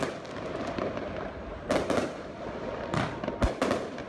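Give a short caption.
Fireworks display.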